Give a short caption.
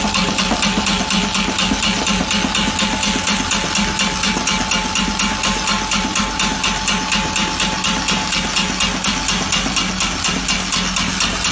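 Small puffed-snack extruder running steadily.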